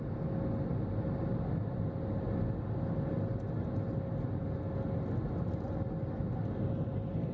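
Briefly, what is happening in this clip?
Airbus A320 cabin noise in the climb after takeoff: the steady low rumble of the jet engines and rushing air, with a steady mid-pitched hum running through it.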